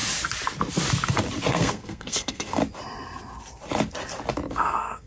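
Hands handling and turning over a cardboard shoe box: rubbing, scraping and light taps on the cardboard, busiest in the first couple of seconds.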